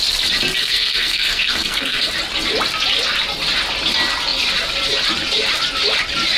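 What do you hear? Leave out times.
Commercial gas wok burner turned up to full flame.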